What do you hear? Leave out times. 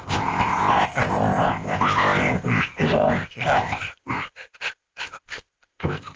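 Bulldogs growling as they play tug of war, the growls coming in stretches broken by short gaps.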